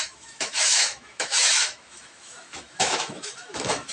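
A metal blade scraping across a stainless-steel work table as it cuts through a sheet of bread dough, in five short rasping strokes.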